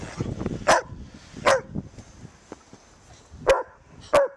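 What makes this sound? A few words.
dog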